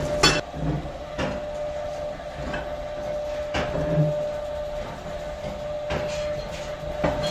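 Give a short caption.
Irregular knocks and chops of a knife and hands on a wooden cutting board as a whole roasted lamb is carved and pulled apart. A steady faint hum runs underneath.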